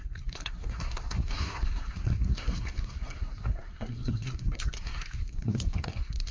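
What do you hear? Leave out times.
Wind buffeting the microphone as a steady low rumble.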